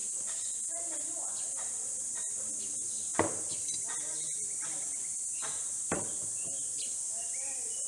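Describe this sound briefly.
Steady shrill drone of insects, with a few sharp knocks over it.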